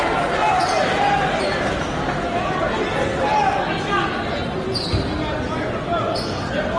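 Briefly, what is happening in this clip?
Basketball bouncing on a hardwood gym floor during play, over a crowd of voices in a large gymnasium.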